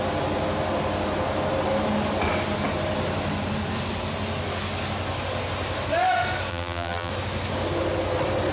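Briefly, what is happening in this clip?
Large electric blower fan that keeps an inflatable air-race pylon inflated, running with a steady rush of air over a constant motor hum.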